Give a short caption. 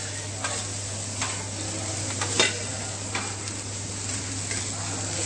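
Chicken pieces and fried rice sizzling on a flat steel teppanyaki griddle, with a steady hiss. Metal spatulas scrape and clack against the hotplate again and again as the food is stirred and turned. A steady low hum runs underneath.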